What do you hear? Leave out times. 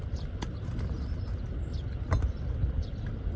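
Soft clicks and taps of raw pig offal being handled in woven bamboo baskets over a steady low rumble of wind.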